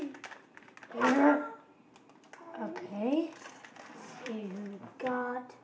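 A child's voice making short, wordless exclamations that slide up and down in pitch, the last one held briefly near the end, over light crinkling and clicking as a foil Lego minifigure blind-bag is handled.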